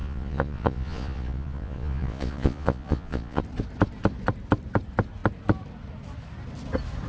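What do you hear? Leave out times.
Cleaver chopping grilled pork on a thick round chopping block.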